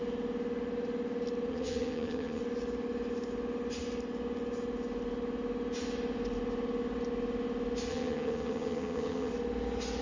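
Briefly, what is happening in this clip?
A machine running with a steady, unchanging hum and whine, with scattered light taps and rustles of stacked corrugated cardboard sheets being handled and knocked into line.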